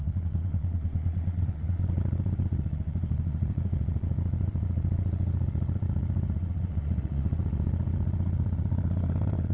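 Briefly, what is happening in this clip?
Harley-Davidson Sportster 1200's air-cooled Evolution V-twin running loud through an aftermarket flap exhaust as the bike pulls away and rides in first gear.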